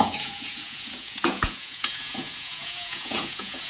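Boiled moong beans being stirred into sizzling spiced oil in a cooking pan: a steady sizzle, with the spoon knocking and scraping against the pan a few times.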